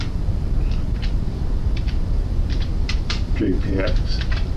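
Typing on a computer keyboard: irregular short key clicks, a few at a time.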